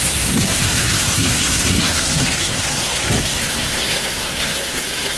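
Small garden fountain, its single jet splashing steadily into a stone basin.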